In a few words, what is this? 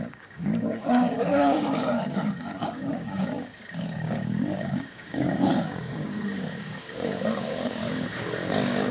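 lion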